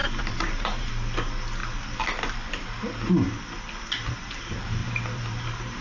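Chewing and crunching of crispy pata (deep-fried pork leg), with scattered crackles as the crisp skin is bitten and pulled apart by hand. A short low 'mm' sound, falling in pitch, comes about three seconds in.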